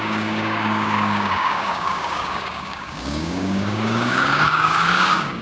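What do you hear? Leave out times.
Jeep Grand Cherokee driven hard through a sharp turn, its tyres squealing over the revving engine.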